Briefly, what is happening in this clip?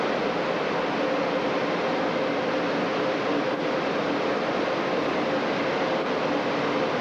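Dryer blowers of a Mark VII Aquajet GT-98 in-bay car wash running steadily: a constant rush of air with a steady hum.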